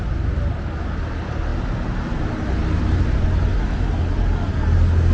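Road traffic: cars passing with a steady low rumble that swells a little near the end.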